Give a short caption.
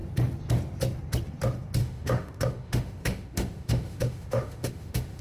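Wooden pestle pounding chilies, garlic and salt in an earthenware mortar.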